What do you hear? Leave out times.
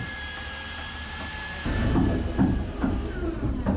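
Irregular sharp knocks of wood being struck as wooden bulwark stanchions are driven into their deck holes and wedged tight.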